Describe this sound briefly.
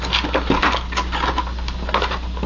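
Plastic packaging tray crackling and snapping in irregular clicks as small action-figure accessories are worked loose from it by hand.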